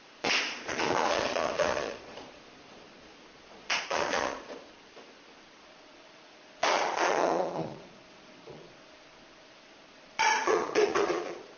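Pool balls struck by a cue and clacking together: four bursts of sharp clicks a few seconds apart, each dying away within about a second and a half.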